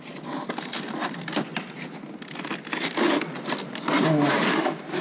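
A cardboard box and its plastic packaging being opened and handled on a wooden table: scattered taps, scrapes and rustles, busier in the second half.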